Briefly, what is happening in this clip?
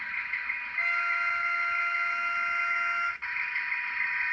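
Sound decoder in a Roco model of the FS D214 diesel shunter, playing the diesel engine running through the model's small speaker. Over it the horn sounds.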